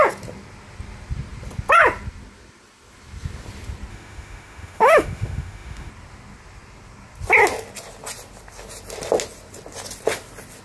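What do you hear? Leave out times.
Puppy barking.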